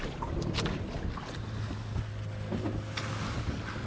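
A boat's engine running with a steady low hum, with wind on the microphone and water splashing against the hull. There are a couple of sharp knocks or splashes.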